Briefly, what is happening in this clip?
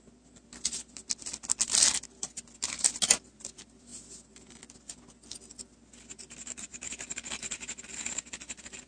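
Close handling of a plastic DIY candy-kit tray.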